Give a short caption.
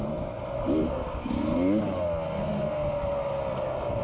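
Off-road dirt bike engine revving up and down.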